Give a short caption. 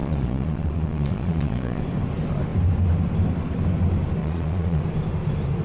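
Airport people mover train running, a steady low rumble heard from inside the passenger car.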